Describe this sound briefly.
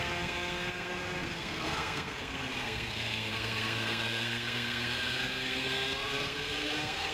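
Racing kart engine heard onboard under hard load, its pitch climbing along the straights and falling sharply several times as the driver lifts off for corners.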